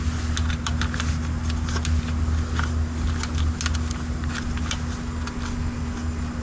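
Scattered small clicks and ticks of a dual battery discharge balancer module and its wire leads being handled, over a steady low hum.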